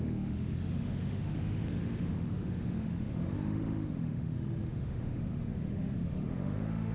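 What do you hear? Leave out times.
ATV engines running, revving up and down in several stretches as the quads are ridden through mud, over a steady engine note that runs throughout.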